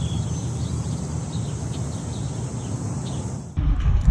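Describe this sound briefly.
Outdoor pasture ambience: a steady noise with faint, short, high chirps of small birds.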